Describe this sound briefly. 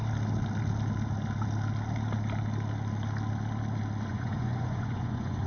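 Pontoon boat's outboard motor running steadily underway: a constant low hum that neither rises nor falls.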